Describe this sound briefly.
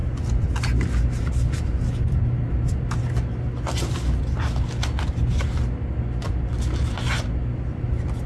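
Paper and card being handled: scattered soft rustles, taps and scrapes as a sheet of marbled paper is smoothed and a stiff lotto card is laid and pressed on top, over a steady low hum.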